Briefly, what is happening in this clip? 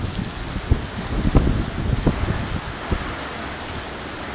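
Heavy rain pouring down onto pavement: a steady dense hiss, with a few scattered low thuds close by.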